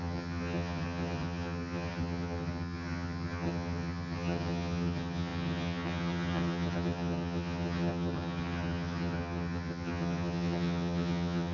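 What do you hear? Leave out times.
Wind rushing and buffeting over the microphone of a downhill skier's camera, mixed with the hiss and scrape of skis on groomed packed snow, with repeated brief swishes as the skier turns.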